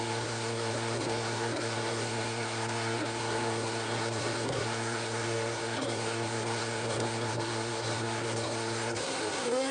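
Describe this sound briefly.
An engine-driven Miller welder-generator runs at welding speed.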